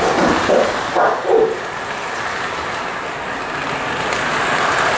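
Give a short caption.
Lionel tinplate O gauge toy train running on three-rail track.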